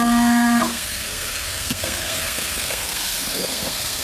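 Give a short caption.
Food sizzling in an oiled wok as it is stirred with a spoon.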